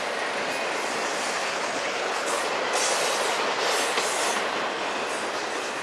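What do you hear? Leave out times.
Freight train cars rolling past at speed.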